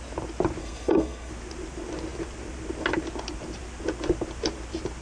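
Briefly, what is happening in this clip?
Irregular clicks, taps and knocks of hands and a small screwdriver working on an OO-gauge model train's plastic chassis and motor bogie.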